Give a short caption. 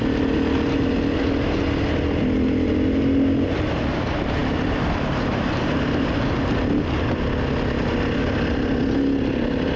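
Four-stroke single-cylinder dirt bike engine running under way, its note rising and easing as the throttle opens and closes, with wind buffeting the microphone.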